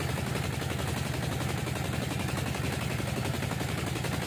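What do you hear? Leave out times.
Bandsaw mill sawing a large teak log and running on as the carriage is reset, a loud, continuous machine noise.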